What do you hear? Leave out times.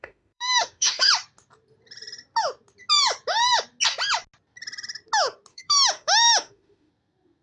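Male rose-ringed parakeet (Indian ringneck) vocalizing.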